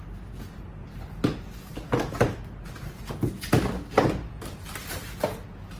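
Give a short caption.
Woven bamboo bee houses being set down and shifted on a glass tabletop: several light knocks and clunks at uneven intervals.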